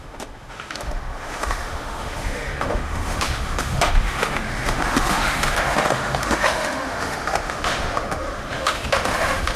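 Skateboard urethane wheels rolling on a concrete skatepark surface, growing louder through the middle. Several sharp clacks of the board popping and landing are scattered through it.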